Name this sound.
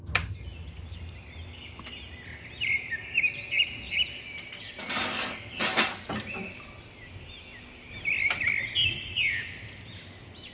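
bird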